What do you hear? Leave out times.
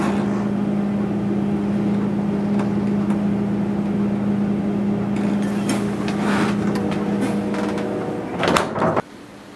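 Refrigerator running with a steady low hum while its door is open and bottles are handled on the shelf. Clicks and knocks of the door and glass come through it.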